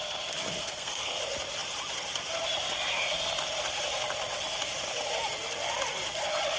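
Battery-powered walking toys running, their small gear motors whirring steadily with a light ratcheting rattle.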